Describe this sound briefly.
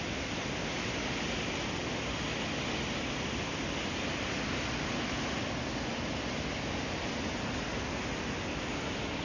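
Waterfall, water rushing and splashing as a steady, even hiss-like rush.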